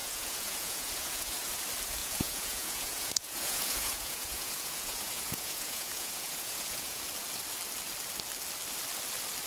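Steady rain falling on a pine forest: an even hiss, with a few single sharp taps, the loudest a little before three and a half seconds in.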